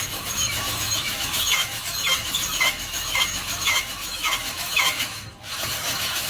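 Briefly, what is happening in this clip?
Coffee beans tumbling and rattling in a hand-cranked perforated drum roaster turned over a burner.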